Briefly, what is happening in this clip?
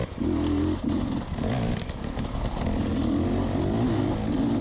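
Dirt bike engine heard from on board, revving up and falling back again and again as the rider opens and closes the throttle along a twisting trail.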